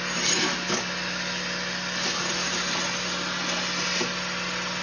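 Steady electric motor hum from running laser-cutter equipment, with a few light knocks as the rotary attachment is handled and turned in the machine bed.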